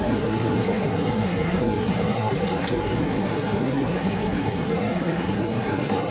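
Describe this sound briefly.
Boeing 777 jet engines at taxi idle heard inside the cabin, with the rumble of the airliner rolling on its wheels.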